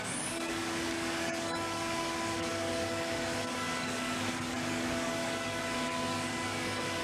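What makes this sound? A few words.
machine shop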